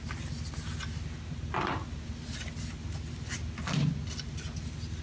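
Cardboard packaging inserts from an Apple Watch box being handled and set down on a wooden table: two brief taps about two seconds apart, the second louder, over a faint steady hum.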